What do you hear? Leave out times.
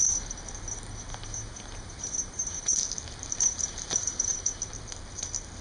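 Two kittens batting and pouncing at a feather wand toy on carpet: irregular soft pats, scuffles and light taps.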